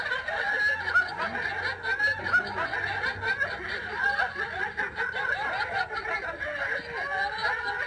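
Several people laughing and snickering hard without a pause, shrill and overlapping.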